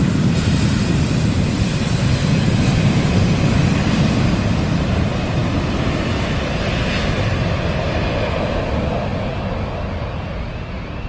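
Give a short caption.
Airbus A319 jet engines spooling up to takeoff thrust.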